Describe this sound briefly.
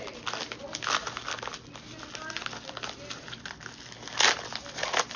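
Trading-card mailer packaging being handled and opened by hand: irregular paper-and-plastic crinkling.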